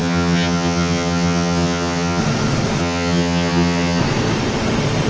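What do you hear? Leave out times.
John Deere 7760 cotton picker running steadily while picking, heard from inside the cab: a constant low drone of the diesel engine and harvesting machinery that does not change.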